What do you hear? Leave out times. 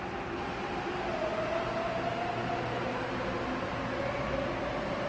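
An Adtranz-built MTR Airport Express electric train pulling out of the station, its traction equipment whining over the rumble of the wheels.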